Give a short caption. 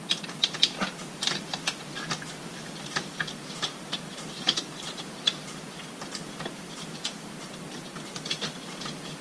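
Plastic interior door-trim pieces of a 1996 C4 Corvette being handled and worked loose by hand, making scattered, irregular light clicks and taps as the switch bezel is pried and slid out of the door panel.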